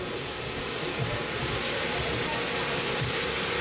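Steady background noise with no clear pitch or rhythm, slowly growing louder, in a pause in the recitation.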